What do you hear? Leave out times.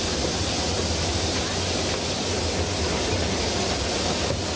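Narrow-gauge steam train running, heard from aboard: a steady rumble with hiss.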